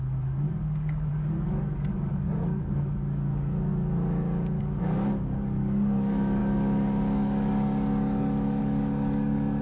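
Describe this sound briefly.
Chevrolet Camaro SS V8 heard from inside the cabin, droning steadily at freeway cruise.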